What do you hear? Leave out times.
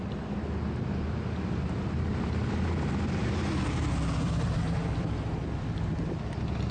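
A car passing on the street.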